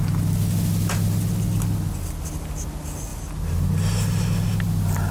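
A steady low mechanical drone that drops away for about a second and a half in the middle, with faint clicks and scratchy rubbing of mason's string being knotted in half hitches around a wooden line block.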